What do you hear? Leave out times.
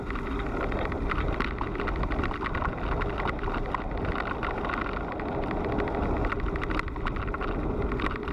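Steady rushing wind noise on the microphone with a low rumble, as when moving outdoors.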